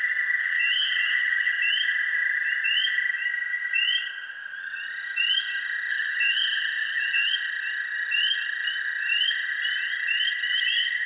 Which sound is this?
Sound effects > Animals
Spring Night Frogs (loop)
Spring peepers and American toads going crazy at night in the spring, recorded with Clippy EM272s and a Zoom H1n near a creek in the Ozarks. Loops seamlessly.
spring, nature, zoom, night, nighttime, loop, ambient, toad, frogs, american, em272, field-recording, peepers, chorus, h1n